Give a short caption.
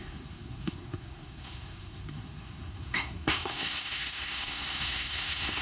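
Flux sizzling under a soldering iron as solder melts along the seam between a brass vent cap and a stained glass lampshade. A few faint clicks come first.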